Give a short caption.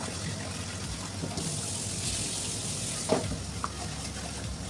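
Knife scraping the scales off a queen fish on a cutting board.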